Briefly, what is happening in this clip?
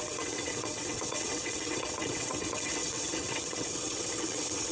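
Stone melanger running, its granite rollers grinding cocoa nibs over a steady motor whir.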